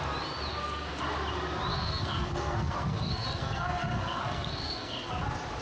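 A bird repeating a short high call that rises and falls, about once every second and a half, over low thuds and faint distant voices.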